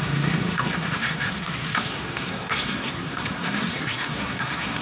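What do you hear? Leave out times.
A spoon stirring a thick batter of diced potato and flour in a stainless steel bowl, clinking and scraping against the metal in scattered clicks, over a low background hum.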